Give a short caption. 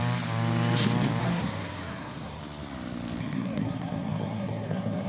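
String trimmer (whipper snipper) cutting long grass.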